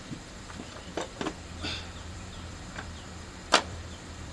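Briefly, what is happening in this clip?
Scattered light clicks and knocks of hand tools and small carburettor parts being handled.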